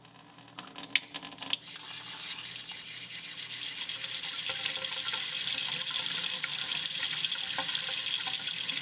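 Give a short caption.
Water from a single-handle pull-out kitchen faucet running into a stainless steel sink basin.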